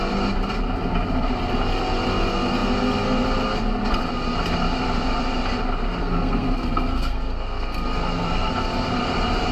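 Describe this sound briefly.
Seat León Supercopa MK1 race car's engine heard from inside the cabin, running hard and revving up through the gears. Its pitch repeatedly climbs and drops back at the shifts, with brief lifts off the throttle a few times.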